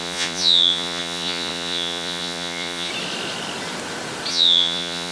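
A bird calling twice, each call a short whistle sliding down in pitch, about four seconds apart, over faint marsh ambience.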